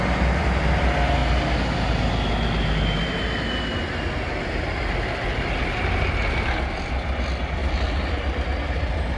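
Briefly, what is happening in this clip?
Heavy diesel lorry engines running at low revs as trucks move off.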